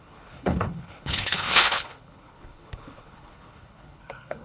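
Kitchen handling noises as a glass bowl of lettuce is dressed with olive oil: a dull knock, then a loud crinkly rustle lasting under a second, followed by a few light clicks and taps of glass.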